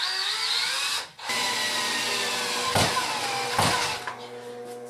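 Cordless drill driving drywall screws into wood studs: the motor whine climbs in pitch as it spins up, stops briefly about a second in, then runs again, with two sharp clicks near three and four seconds in before it winds down.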